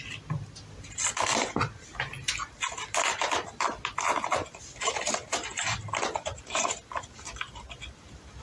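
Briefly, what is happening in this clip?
Water-soaked walnuts in their hard shells being handled and set down on a damp towel, the shells knocking and clacking against each other in irregular clicks.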